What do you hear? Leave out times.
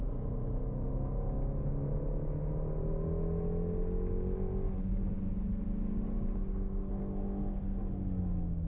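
Shelby GT350's 5.2-litre flat-plane-crank V8 driven hard on a race track, heard from inside the cabin.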